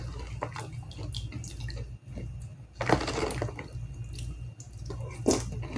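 Plastic spoon scooping through cereal in milk, with wet clicks and splashing, and crunchy chewing of a mouthful of cereal.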